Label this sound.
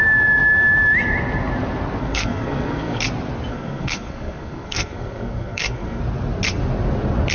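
finger snaps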